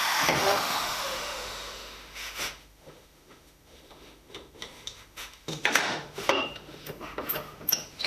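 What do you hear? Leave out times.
Trim router with an 1/8 inch cutter winding down after being switched off.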